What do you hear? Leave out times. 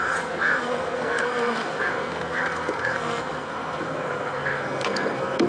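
Honeybees buzzing steadily around an open hive.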